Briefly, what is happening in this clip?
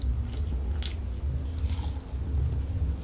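Close-miked chewing of chicken fried rice, with many short wet mouth clicks and smacks, over a steady low hum.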